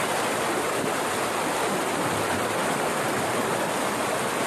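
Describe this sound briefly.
Steady rushing of flood water pouring out of a culvert into a small stream.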